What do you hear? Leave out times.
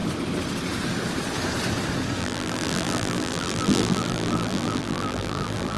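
Steady rush of sea waves breaking on the shore, with some wind.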